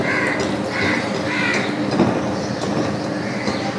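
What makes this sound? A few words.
crow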